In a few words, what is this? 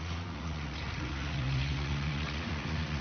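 boat engine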